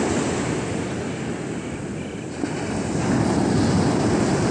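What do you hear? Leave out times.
Sea surf breaking on a sandy beach.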